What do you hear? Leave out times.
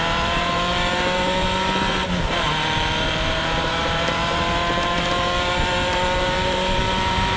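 Vintage Triumph race car's engine heard from the open cockpit, over steady wind and road rush.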